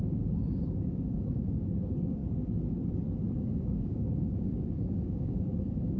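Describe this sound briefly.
Airbus A321 cabin noise during the climb after takeoff: the engines and rushing air make a steady, loud, low rumble.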